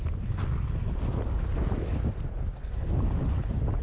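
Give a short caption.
Heavy wind buffeting the microphone, with sea water washing and lapping.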